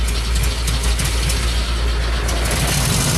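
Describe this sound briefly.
Cold car engine running.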